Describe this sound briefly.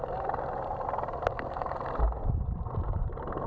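Underwater sound of swimmers kicking in the water.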